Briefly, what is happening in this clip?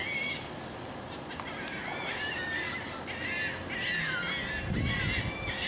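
A flock of gulls calling.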